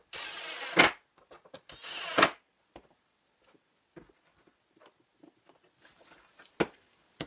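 Cordless impact driver driving two screws into wood, each a short whirring run that ends in a sharp snap as the screw seats. After that come light wooden knocks and clicks as parts are handled and fitted together on the bench.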